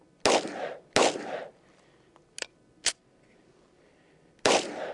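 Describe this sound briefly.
Springfield Prodigy 9mm 1911-style pistol firing 124-grain +P rounds: three shots, a pause with two light metallic clicks as the pistol is worked by hand.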